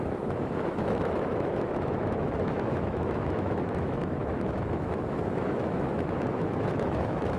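Steady wind rushing over the microphone, an even outdoor rumble and hiss.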